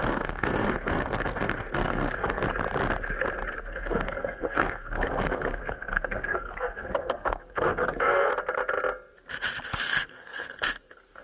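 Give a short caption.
Steady rushing noise of a moving bicycle ride picked up by an action camera: wind on the microphone mixed with road and traffic noise.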